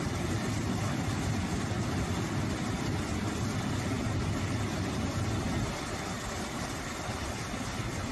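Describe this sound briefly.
Small waterfall pouring over a stone ledge into a pool: a steady rush of splashing water with a deep rumble underneath, swelling and easing a little.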